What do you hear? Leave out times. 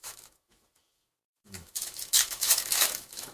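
Foil trading-card pack wrappers torn open and crinkled by hand, with the stiff chrome cards slid out of them, in two bouts of rustling separated by silent gaps.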